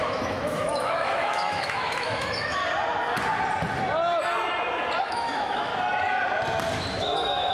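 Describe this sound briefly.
Volleyball rally in a gymnasium: players and onlookers shouting and calling over one another, echoing in the hall, with sharp hits of the ball and several short, high sneaker squeaks on the hardwood court.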